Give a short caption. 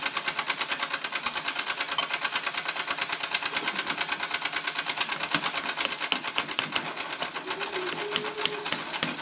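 Antique German toy steam engine running.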